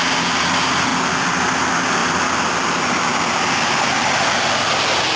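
Steady road and wind noise of a car driving on wet pavement, with a low engine hum that fades out about one and a half seconds in.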